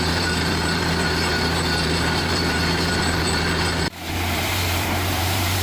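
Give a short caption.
Truck-mounted borewell drilling rig running steadily while drilling: a loud engine drone with the hiss of air blowing dust out of the borehole.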